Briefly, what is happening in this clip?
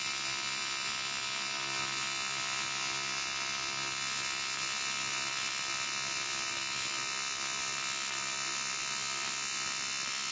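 AC TIG welding arc buzzing steadily as weld is laid on a cracked aluminium crankcase.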